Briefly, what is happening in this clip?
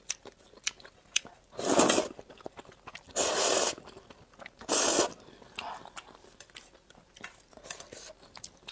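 Close-miked eating: wet chewing and crunching.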